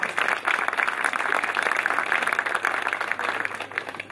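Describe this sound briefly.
Audience applauding.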